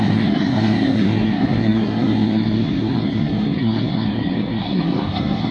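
John Deere self-propelled forage harvester running steadily while chopping maize and blowing it into a silage trailer, with the tractor hauling the trailer alongside: a constant machine drone with a steady hum and no change in pitch.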